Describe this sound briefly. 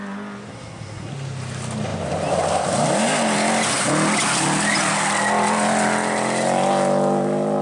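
Rally cars going through a gravel stage one after another, each engine revving hard and dropping through gear changes as it passes.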